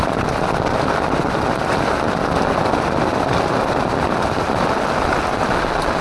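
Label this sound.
rain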